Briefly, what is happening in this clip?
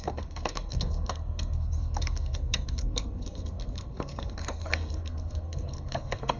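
Fingernails tapping rapidly and irregularly on the cardboard packaging of boxed chocolate bars, many quick light taps like typing.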